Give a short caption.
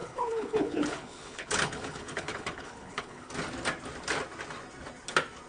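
Stiga table hockey game in play: irregular sharp clicks and clacks as the rods are worked and the puck and players strike each other and the boards.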